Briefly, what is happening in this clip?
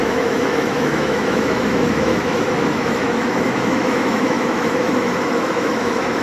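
Electric bumper cars running on a concrete floor: a steady rolling rumble with motor hum.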